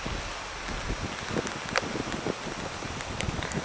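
Wind buffeting the camera microphone on a windy day: an uneven low rumble that swells and drops with the gusts.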